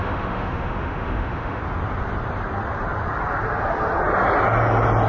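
Street traffic with a vehicle passing close by, swelling to its loudest about five seconds in with a low engine hum, then easing off.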